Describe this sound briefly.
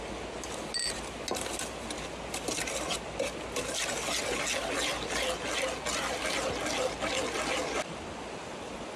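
Metal ladle clinking and scraping in a steel pot as it stirs chopped chilies and garlic.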